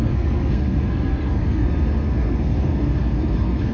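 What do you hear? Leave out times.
Inside the cabin of a Boeing 737-800 on its takeoff roll: the CFM56 engines run at takeoff thrust, a loud, steady cabin noise over a deep rumble from the runway.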